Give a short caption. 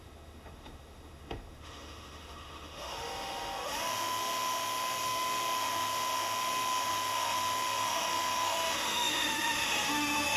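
Cordless drill-driver driving screws to fix a speaker into its panel: a steady motor whine that sags in pitch as the screw tightens.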